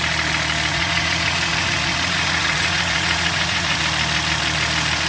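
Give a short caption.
BMW E30 325i's M20B25 straight-six idling steadily, heard close up from the engine bay.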